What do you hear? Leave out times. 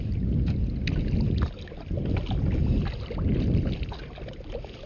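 Sea kayak being paddled: paddle strokes and water moving against the hull.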